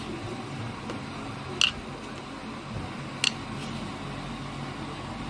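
Hands kneading soft cake dough in a bowl over a steady low hum, with two sharp clicks, about one and a half seconds in and again a second and a half later.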